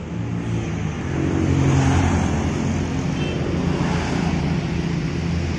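Street traffic with a motor scooter's engine passing close. It grows louder over the first two seconds and stays up.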